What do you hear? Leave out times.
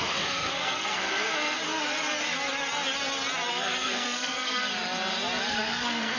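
Several fifth-scale gas RC trucks racing, their small two-stroke engines buzzing and revving up and down. The pitches waver and overlap as the throttles open and close.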